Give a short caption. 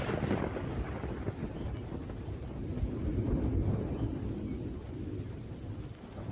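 Thunderstorm: low rolling thunder rumbling throughout over a steady hiss of rain.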